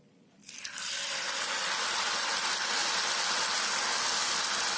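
Malpua batter sizzling in hot ghee in a frying pan: the hiss starts suddenly about half a second in as the batter is ladled in, then holds loud and steady.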